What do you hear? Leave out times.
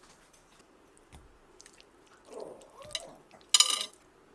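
Dishes and metal cutlery clinking and knocking in scattered strikes, a few of them ringing briefly.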